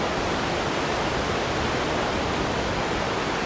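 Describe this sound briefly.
Steady rushing water, an even unbroken noise that neither swells nor pauses.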